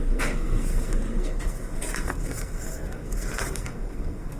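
Handling noise from a small cardboard product box being turned and shifted in the hands: a few short rustles and scrapes against the fingers.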